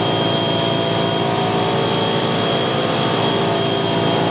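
Compressed-air spray gun hissing steadily while the air compressor feeding it runs underneath with a steady hum of several tones. There is one strong high whistle, and nothing changes throughout.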